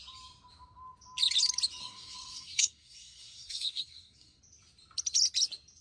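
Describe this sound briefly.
Lovebirds chirping: irregular bursts of high-pitched chirps and squeaks with short pauses between them.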